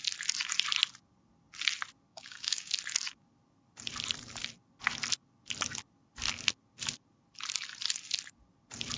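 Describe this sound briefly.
Metal spatula scooping soft red lipstick gel from a jar and dropping it into a small glass beaker.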